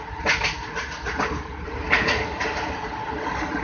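Passenger train running, heard from inside a coach: a steady low rumble with irregular sharp knocks of the wheels over the rail joints.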